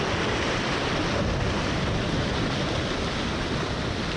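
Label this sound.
ocean surf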